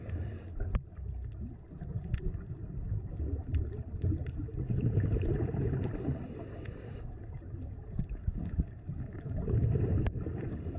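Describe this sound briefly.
Scuba diver breathing through a regulator, heard through the camera's underwater housing.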